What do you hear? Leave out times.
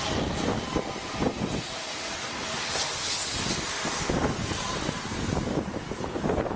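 TER regional train passing at reduced speed, its wheels running over the rails, with gusts of mistral wind buffeting the microphone.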